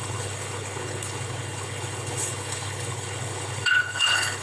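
Pineapple curry simmering in a steel pan, heard as a steady low hum and hiss. About four seconds in come two short, ringing clinks of metal on metal, as a steel bowl and ladle touch the pan.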